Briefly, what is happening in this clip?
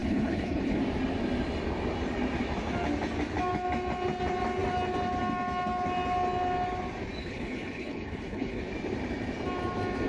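Indian Railways express train passing at speed.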